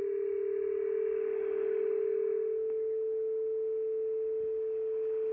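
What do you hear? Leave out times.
Steady whistle from a Yaesu FRG-7700 communications receiver tuned to a 20 m single-sideband frequency: a carrier on the channel heard as a pure tone.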